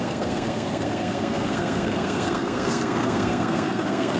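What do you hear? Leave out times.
50cc mini ATV engines running at race speed, a steady buzz from several quads together.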